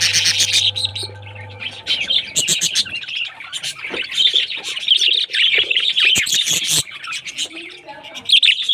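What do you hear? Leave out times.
A group of budgerigars chattering: a continuous warble of many quick chirps and squawks.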